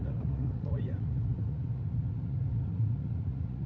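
Steady low rumble of a car heard from inside its cabin, with a brief faint voice near the start and again about a second in.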